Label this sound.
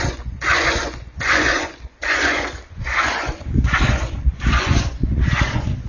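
footsteps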